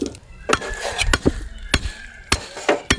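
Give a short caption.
Cleavers chopping fried goat meat and bone on a wooden log chopping block.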